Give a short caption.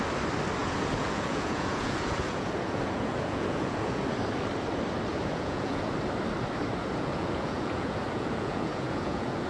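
Fast mountain creek rushing steadily over boulders in whitewater rapids.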